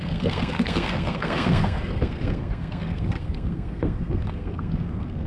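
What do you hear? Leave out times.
Kayak paddle strokes splashing and water sloshing against the hull, with wind buffeting the microphone.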